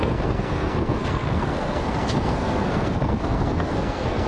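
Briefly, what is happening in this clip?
Honda 270 cc single-cylinder four-stroke engine of a Sodi SR4 rental kart running hard at racing speed, its note wavering a little through the corners. Heavy wind buffeting on the onboard microphone.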